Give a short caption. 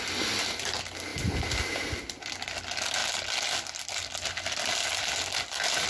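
Clear plastic toy packaging crinkling irregularly as a mermaid doll is handled and pulled about inside its wrapper.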